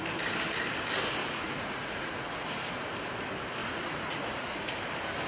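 Steady hiss of room noise in a large hall, with a few faint clicks about a second in.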